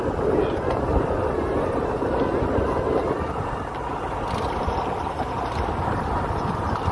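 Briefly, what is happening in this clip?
Golf cart driving along a gravel road.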